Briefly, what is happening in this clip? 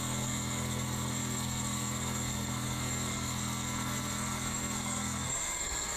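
Laser engraver with a stepper-driven rotary turntable running a job: a steady high hiss and whine throughout.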